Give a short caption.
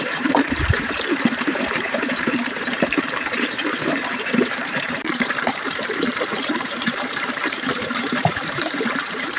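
Scrapes and light knocks of a knife cutting and prying at the wooden top of a hollow-log beehive, over a steady background of trickling water.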